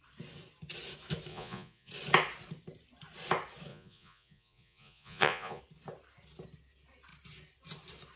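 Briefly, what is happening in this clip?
Kitchen knife slicing a peeled apple on a wooden cutting board: irregular sharp knocks as the blade cuts through and strikes the board.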